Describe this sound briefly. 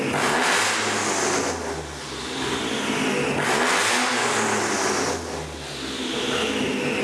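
Toyota GR Yaris's turbocharged 1.6-litre three-cylinder engine revved at standstill through a custom titanium exhaust.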